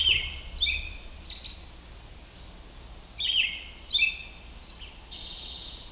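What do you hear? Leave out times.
Songbirds singing in the trees: runs of quick, high chirps.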